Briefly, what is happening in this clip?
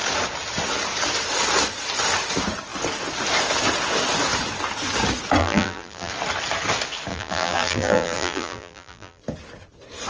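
Cardboard shipping box being opened: a box cutter scraping through packing tape, flaps pulled open.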